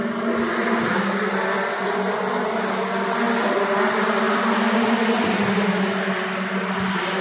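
Touring cars racing on the circuit: a steady drone of engines at speed, its pitch dropping slightly about five seconds in.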